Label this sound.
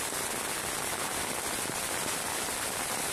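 rain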